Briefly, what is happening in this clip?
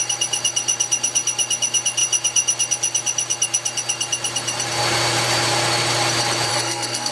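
Metal lathe running steadily, its motor hum and a high whine, while a cutting tool takes a light truing cut across the flange of a cast-iron live-steam locomotive wheel.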